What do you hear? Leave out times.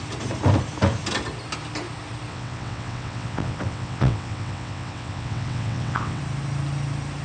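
Rear-loader garbage compactor truck running with a steady hum as its hydraulic bin lifter and compactor work.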